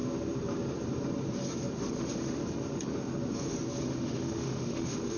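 Steady low background hum, with a few faint scratchy rustles as the wooden gunstock is handled and turned in the hands.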